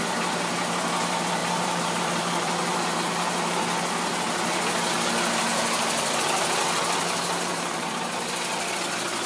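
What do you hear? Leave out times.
2001 International 4900 dump truck's diesel engine idling steadily.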